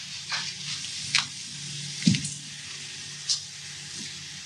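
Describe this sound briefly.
Hands working pastry dough around a filling.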